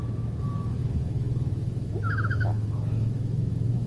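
Black-capped lory giving one short call, a quick run of rapid notes, a little past halfway, with faint thin notes near the start. A steady low hum runs underneath.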